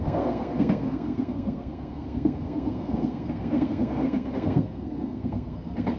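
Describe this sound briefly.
Walahar passenger train running along the line, heard from the rear of the train: a steady rumble of the wheels on the rails, with scattered clicks.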